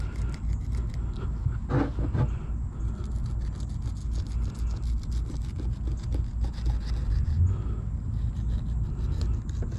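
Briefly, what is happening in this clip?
Fillet knife cutting along a Spanish mackerel on a plastic cutting board: a run of small clicks and scrapes as the blade works through the fish, over a steady low rumble.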